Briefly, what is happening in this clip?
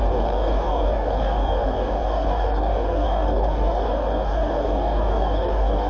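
Steady drone of diesel train engines idling, echoing under the station's train shed.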